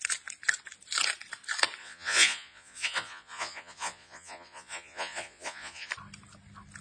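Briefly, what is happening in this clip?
Leopard cub eating raw meat: chewing and licking, with many sharp clicks and crunches of biting.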